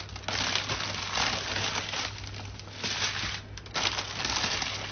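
Small plastic bags of diamond painting drills crinkling as they are handled and spread out on a table, in uneven bursts with a short pause a little before four seconds in.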